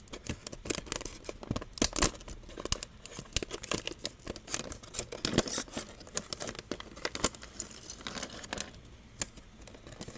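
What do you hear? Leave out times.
Crinkling of a Lego Minifigures foil blind bag being squeezed and torn open by hand, with the small loose plastic minifigure parts clicking and rattling.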